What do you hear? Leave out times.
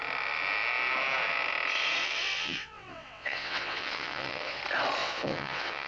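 Grinding, squealing creak of a brass unicorn's threaded horn being turned in a wooden wall panel as it is unscrewed.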